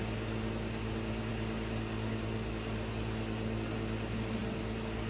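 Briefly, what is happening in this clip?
Steady low hum made of several held tones, over a faint even hiss: the room's background tone. No knife strokes on the soap stand out from it.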